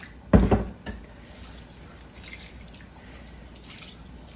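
Red lentils being washed by hand in water in a stainless steel bowl: soft splashing and dripping as the lentils are swished and rubbed. A thump about half a second in is the loudest sound.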